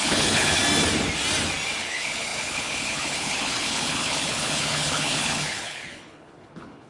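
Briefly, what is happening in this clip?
Corded paddle mixer drill stirring drywall joint compound in a five-gallon bucket. It starts in a few short bursts.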